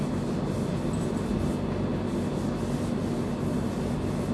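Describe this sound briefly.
A cloth duster rubbing across a whiteboard, a steady wiping noise.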